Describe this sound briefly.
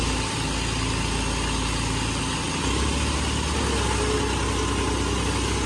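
Diesel engines of a New Holland 3630 and a John Deere 5210 tractor pulling against each other in a tug-of-war.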